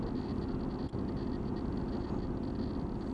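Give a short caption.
Steady running noise heard inside a moving diesel railcar: a constant low rumble of wheels on the rails and the engine, with a faint high hum and a few light clicks.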